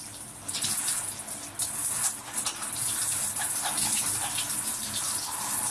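Shower water running and splashing onto hair and into the bath, with irregular splatters as the hands work through it: a conditioning mask being rinsed out of the hair.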